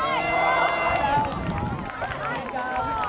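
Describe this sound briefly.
Many voices shouting and calling out at once over an outdoor soccer game, overlapping with no clear words.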